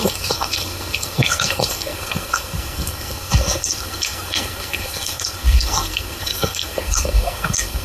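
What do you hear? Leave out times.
Yorkshire terrier chewing and gnawing a treat: faint, irregular clicks and crunches of teeth on the chew, with a few soft low bumps.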